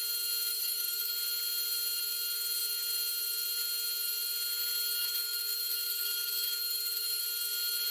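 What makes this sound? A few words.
rotary tool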